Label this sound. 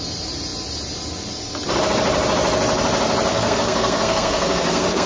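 workshop ambience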